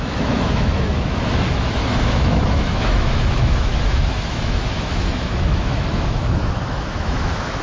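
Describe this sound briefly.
Heavy ocean surf surging and crashing into a narrow basalt rock chasm, rising and falling with each wave, with a deep wind rumble on the microphone.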